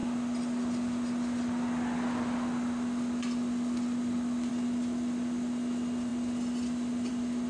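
Steady whirring hum and rush of air from a coal forge's blower feeding the fire, running at an even pitch and level.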